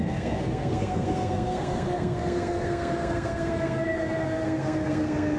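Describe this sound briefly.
ER2T electric multiple unit running on the rails with a steady rumble and occasional clicks.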